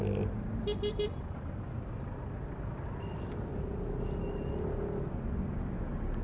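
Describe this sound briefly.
Yamaha NMAX v2 scooter under way, its running mixed with a steady rush of wind and road noise.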